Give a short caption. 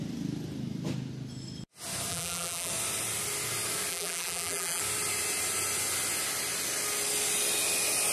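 Handheld rotary car polisher running steadily with its pad on painted car panels.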